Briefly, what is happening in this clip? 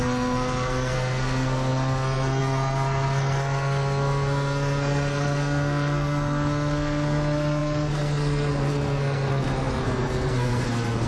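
Saloon race car's engine at full throttle, heard from inside the cabin.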